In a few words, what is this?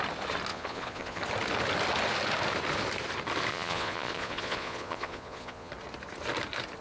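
tarp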